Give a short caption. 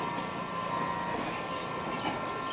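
Distant Indian Railways EMU electric local train running, a steady whine with rumbling noise beneath. A few short high chirps sound over it.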